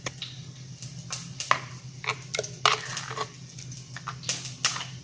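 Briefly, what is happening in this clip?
Dollops of sour cream being spooned into a glass blender jar: scattered soft knocks and clicks of the utensil against the jar and the sour cream container, a dozen or so spread through, over a steady low hum.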